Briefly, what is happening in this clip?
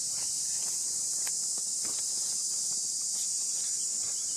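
Steady high-pitched drone of insects.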